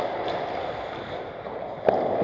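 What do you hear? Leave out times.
Ice hockey skates scraping and carving on the rink.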